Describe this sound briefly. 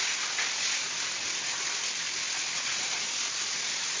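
A steady, even hiss with no breaks.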